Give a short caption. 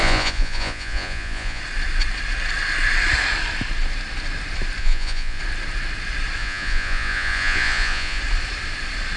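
Wind buffeting the microphone of a bicycle-mounted camera at riding speed, over the hiss of bicycle tyres on wet asphalt.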